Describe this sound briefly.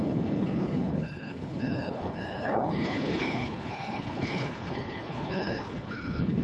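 A paragliding variometer beeping its climb tone.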